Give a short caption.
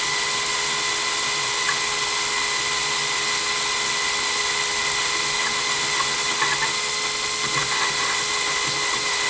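Cordless drill running steadily at low speed as it drills out the small plug over a Suzuki GS550 Mikuni BS32 carburetor's pilot screw.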